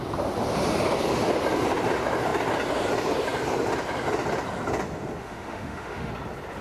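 A JR West 681/683-series limited express electric train passing close by on the track. Its noise rises quickly, is loudest from about a half to four and a half seconds in, then eases off.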